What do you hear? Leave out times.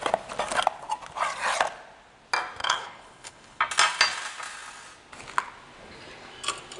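Small metal parts and hardware clinking and clattering in irregular bursts, with handling noise, as a 3D printer is assembled by hand.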